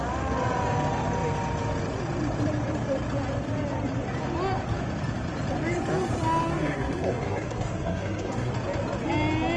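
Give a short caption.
Engine of an open-sided bus float running steadily as it drives slowly past close by, with people's voices over it.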